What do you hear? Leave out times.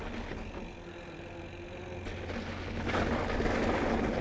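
Mountain bike riding along a dirt singletrack: wind buffeting the microphone and knobby tyres rolling and rattling over dirt, rocks and roots.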